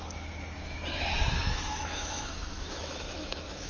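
A person breathing out slowly through pursed lips in an ice bath: a long, soft, airy exhale that starts about a second in, over a faint low rumble.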